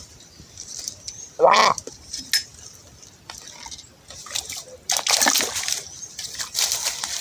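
Wet feathers of a slaughtered hen being rubbed and worked by hand in a steel basin of water: soft splashing and squelching, with a sharp click about two and a half seconds in. A short bleating animal call about one and a half seconds in is the loudest sound.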